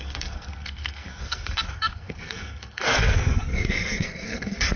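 Footsteps and rustling of a metal detectorist walking over dry, stony ground, louder and rumbling from about three seconds in, with a short high beep from the metal detector at the start.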